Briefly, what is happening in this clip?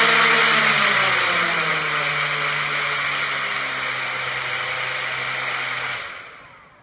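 Quadcopter's electric motors and propellers spinning while it sits on the ground, a steady whine.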